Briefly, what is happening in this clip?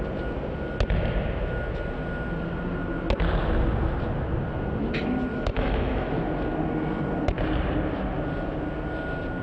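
A basketball being bounced slowly on a gym floor.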